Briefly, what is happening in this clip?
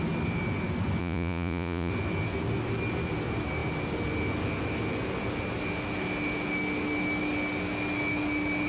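Industrial rotary drum dryer for a wood-pellet line running.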